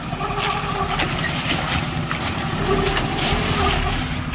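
Maruti Suzuki Gypsy's engine running as the 4x4 crawls slowly over a rocky riverbed, with repeated sharp crunches and knocks of stones under its tyres.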